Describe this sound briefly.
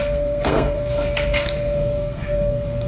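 Mouth sounds of a person eating.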